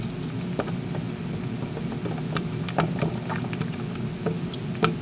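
Marker writing on a glass lightboard: faint, irregular taps and small squeaks of the tip against the glass, about a dozen in all, over a steady low room hiss.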